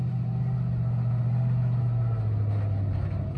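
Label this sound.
monster truck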